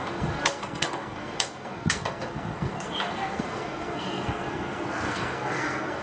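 Gas stove burner being lit: about five sharp clicks from the igniter, roughly half a second apart over the first two seconds, then steady low noise.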